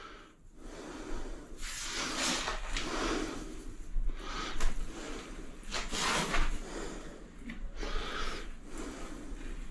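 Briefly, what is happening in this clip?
A tiler's trowel scraping and spreading mortar in short, irregular strokes.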